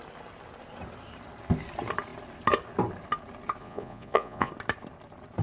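A hot pot of browned pork and potatoes sizzling as blended green chile sauce and chicken broth are poured in. Quiet at first, then irregular sharp pops and crackles from about a second in.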